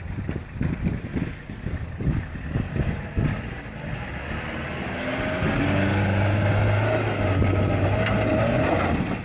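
A 4x4 pickup's engine revving up under load as it climbs a loose rubble slope, rising in pitch and loudness from about halfway and loudest near the end. Scattered knocks and crunches come before it.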